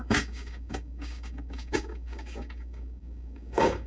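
Snap-on plastic lid being pried off a white plastic fermenting bucket: a few sharp plastic cracks as it is worked loose, the loudest near the end as the lid comes free.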